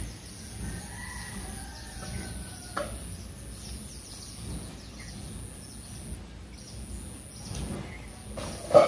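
Outdoor rural ambience with birds chirping and calling faintly. There is a single sharp knock about two and a half seconds in, and one short loud sound near the end.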